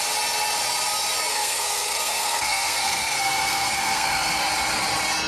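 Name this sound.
panel saw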